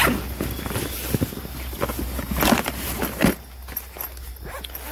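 Close handling noise: rustling, scuffing and small clicks of fishing gear being moved about, with two sharper knocks around the middle.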